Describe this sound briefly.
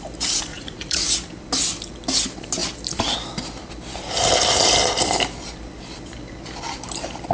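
A person eating close to the microphone: sips and swallows of instant-ramyun broth drunk straight from the cup, mixed with chewing and small clicks. The sounds come in irregular bursts.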